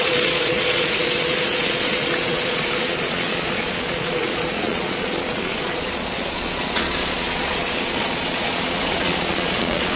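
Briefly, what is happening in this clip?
Pan-fried buns sizzling steadily in hot oil on a large round frying pan.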